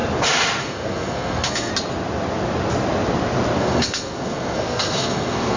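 Light metallic clinks of utensils against cookware, a few separate strikes, some briefly ringing, over a steady background hum of kitchen noise.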